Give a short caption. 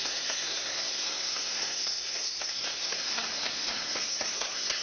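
Diesel locomotive under power hauling a passenger train past, its engine running with a high whistle that wavers in pitch.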